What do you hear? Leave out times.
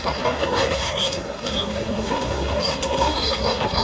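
Crawler bulldozer working: diesel engine running under a dense metallic clatter and squeak of the steel tracks.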